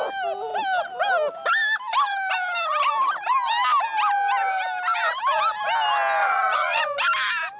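A litter of Alaskan malamute puppies howling together: many high voices overlap, gliding and wavering in pitch, with some long falling howls in the middle.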